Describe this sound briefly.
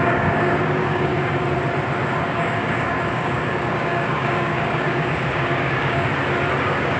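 Union Pacific SD70ACe's Nathan K5LLA five-chime horn held through the town crossings, with the diesel locomotives' engines running underneath and growing louder as the train approaches.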